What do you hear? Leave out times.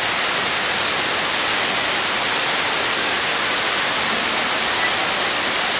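Waterfall: thin streams of water falling down a rock face and splashing below, a steady, even rush.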